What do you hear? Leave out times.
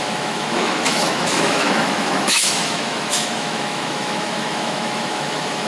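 A press brake and its robot cell running.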